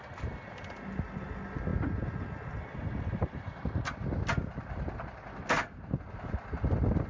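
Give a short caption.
Heavy truck engines idling steadily, with sharp metallic knocks now and then.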